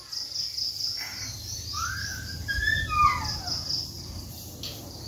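Insects chirring steadily in the background while a bird calls a few quick whistled notes, rising and then falling, about one and a half to three seconds in.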